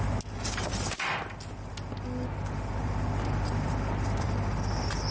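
A small striped firecracker is lit with a torch lighter: a brief hiss, then one sharp pop about a second in. The cracker is a dud that fizzles out instead of going off with a proper bang. A steady low hum runs underneath.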